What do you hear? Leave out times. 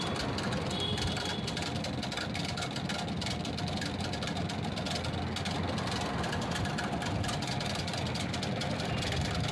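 Motorised coil-winding machine running steadily as it winds copper wire onto a ceiling fan stator's running coil: a steady hum with a fast rattle.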